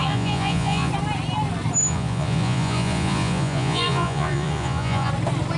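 Busy market ambience: background chatter over a steady low engine hum, with a short louder pitched call or horn about three and a half seconds in.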